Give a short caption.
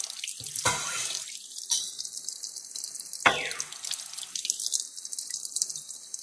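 Kitchen tap running steadily into a ceramic sink, the stream splashing over hands rubbing the charred skins off roasted chilies and peppers, with several sudden louder splashes along the way.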